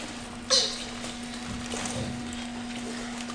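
Soft rustling and small clicks of firefighters' turnout coats and SCBA facepiece straps being handled as the masks are put on, with one louder brushing sound about half a second in. A steady low hum runs underneath.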